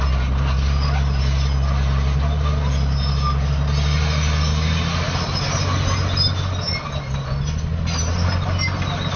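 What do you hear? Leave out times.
Heavy diesel earthmoving machinery working: a bulldozer and dump truck engines running under load, their note shifting a few times, with a steady high whine and metallic rattle over them.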